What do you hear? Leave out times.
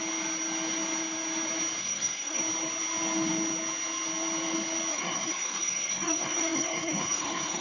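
Turbomeca Astazou IIIC2 turboshaft of an Aérospatiale Gazelle SA341F2 helicopter running during start-up, a steady high-pitched turbine whine over a lower hum.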